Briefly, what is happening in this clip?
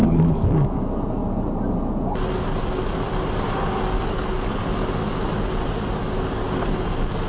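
Steady engine drone and tyre noise on a wet road, heard from inside a moving vehicle's cab.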